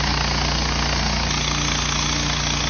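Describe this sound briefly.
Woodmizer LT15 portable band sawmill running steadily, its engine humming under load while the band blade cuts through a green Douglas fir log. The sound jumps abruptly several times.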